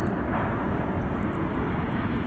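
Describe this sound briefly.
Boeing 737 jet engines running at takeoff power.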